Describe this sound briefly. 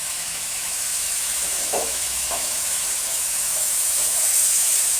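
Oil sizzling steadily in a wok as yardlong beans and fried sardines fry, with a wooden spatula stirring and now and then knocking and scraping against the pan.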